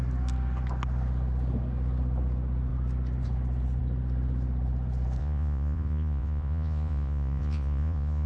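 A boat's engine running steadily at idle, a constant low hum. A few light clicks are scattered over it.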